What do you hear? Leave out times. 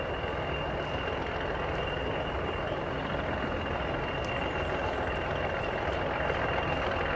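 Diesel shunting locomotive approaching slowly, its engine running steadily and growing louder as it nears. A steady high-pitched whine runs throughout.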